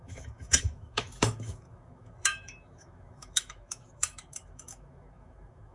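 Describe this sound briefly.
Small metal parts of a brass model Stirling engine being handled and screwed together: scattered sharp clicks and light metal taps.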